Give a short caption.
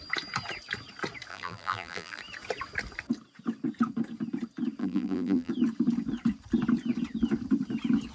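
Chickens clucking in short, repeated calls.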